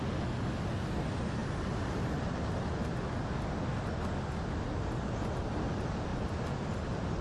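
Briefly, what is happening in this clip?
Steady low road rumble of a car driving, tyre and engine noise heard from inside the cabin, with no distinct events.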